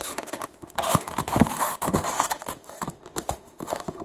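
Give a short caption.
Golden retriever puppy chewing an empty plastic drink bottle: irregular crackling and crunching of the thin plastic in uneven bouts with short pauses.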